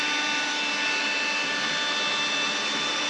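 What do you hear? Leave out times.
Small handheld vacuum cleaner running steadily, a continuous whining hum with several steady tones, as it is passed over a resin table top to suck up white resin chips from drilled-out holes.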